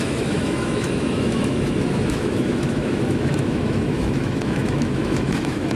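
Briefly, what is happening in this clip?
Cabin sound of a McDonnell Douglas MD-82 on its takeoff roll: a loud, steady rumble from the rear-mounted Pratt & Whitney JT8D turbofans at takeoff thrust, with the airframe rolling fast on the runway.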